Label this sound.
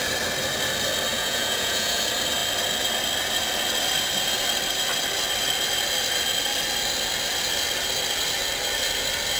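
steam locomotive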